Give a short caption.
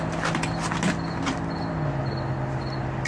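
A long cardboard shipping box being opened by hand: packing tape cut and torn, with scraping and rustling of the cardboard and several sharp knocks as the box and knife are handled.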